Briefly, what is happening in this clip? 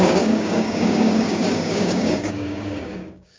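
Wood lathe turning a wooden blank while a hand-held turning tool cuts it: a steady, noisy scraping cut over the lathe motor's low hum.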